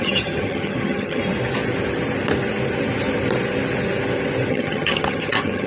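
A metal spoon clicking and tapping against a plastic container as cooked rice is mixed with milk, a handful of sharp clicks spread out over a faint steady hum.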